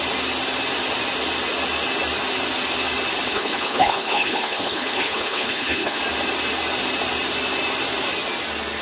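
Countertop blender motor running steadily, blending fruit for a smoothie; the sound eases off slightly near the end.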